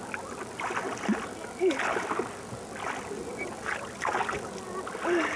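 Small rowboat being rowed: oars dipping and water splashing and sloshing in irregular strokes.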